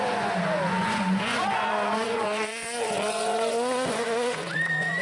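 Renault Clio III rally car engine revving hard as the car drives past on a snowy road, its pitch rising and falling through the gears, with a sudden drop about three and a half seconds in. A high, steady whistle-like tone begins near the end.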